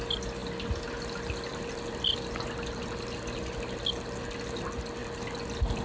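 Baby starling giving four short, soft high peeps, a second or two apart, with a couple of low bumps near the end.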